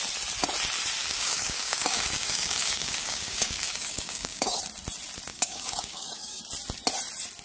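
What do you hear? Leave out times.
Food frying in hot oil in a pan, a steady sizzle with the odd clink of stirring.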